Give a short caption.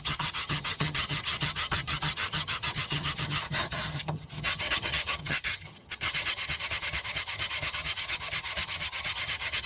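Sandpaper rubbed by hand over weathered teak in fast back-and-forth strokes, sanding back the grey, weathered surface of the bench rail.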